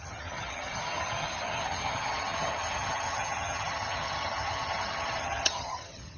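Electric heat gun blowing hot air across wet epoxy resin to push it into waves: a steady fan rush with a thin whine that builds over the first couple of seconds and then holds. A sharp click comes near the end, after which the blower dies away.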